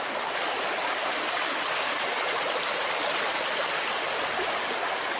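Steady rushing of a small creek's flowing water.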